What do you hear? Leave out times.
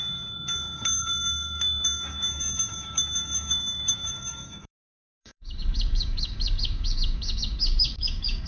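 A dog slapping a countertop service bell over and over.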